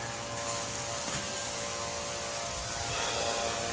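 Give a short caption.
Homemade 750-watt 12-volt inverter running under load, its centre-tapped transformer giving a steady low hum with many evenly spaced overtones: the sign that the inverter is switched on and powering its lamps.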